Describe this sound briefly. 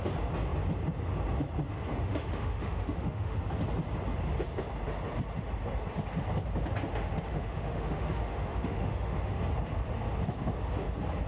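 Passenger train running, heard from aboard: a steady loud rumble of the coach with the wheels clacking over the rails.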